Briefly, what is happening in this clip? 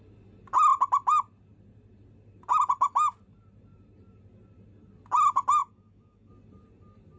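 Zebra dove (perkutut) cooing.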